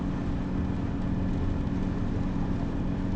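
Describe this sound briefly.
Dennis Trident double-decker bus's diesel engine being worked hard at a steady road speed, heard from inside the saloon as a steady drone of unchanging pitch over tyre and road noise.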